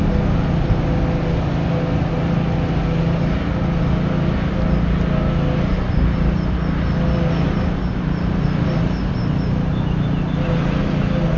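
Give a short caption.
A steady low mechanical hum.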